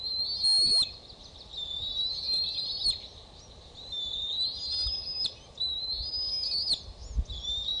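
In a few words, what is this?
bald eagle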